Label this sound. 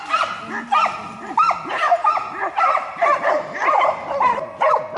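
dog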